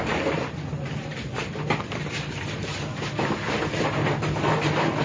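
Rustling and irregular knocks of sacks of rice being lifted and handled, over a steady low hum.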